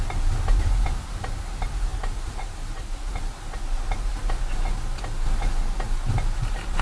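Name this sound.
turn signal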